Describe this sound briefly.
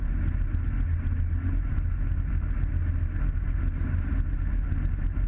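Light aircraft's piston engine and propeller running steadily at idle on the ground, heard from inside the closed cockpit as a loud, even low rumble.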